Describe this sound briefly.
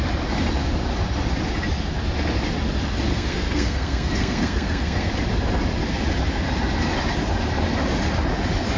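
Freight cars of a Union Pacific manifest train rolling past close by: a steady, loud rumble of steel wheels on the rails.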